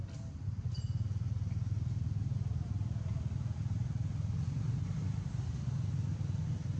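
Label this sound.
ambient noise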